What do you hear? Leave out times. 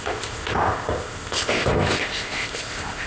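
Cardboard product box and packaging being handled on a wooden table: scattered light taps, knocks and rubs.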